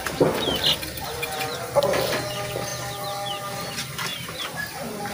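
A caged albino sooty-headed bulbul giving a few short, high chirps, with lower calls from other birds in the background.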